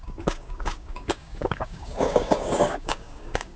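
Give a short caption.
Close-miked mouth sounds of a person eating mixed seeds in liquid from a glass bowl: many small sharp wet clicks, with a few longer slurps as the bowl is tipped to the mouth.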